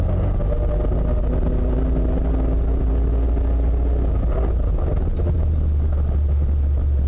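Competition car's engine running under load, heard very loud from inside the stripped, caged cabin, with a heavy low rumble. A steady engine note holds for about four seconds, then turns rougher.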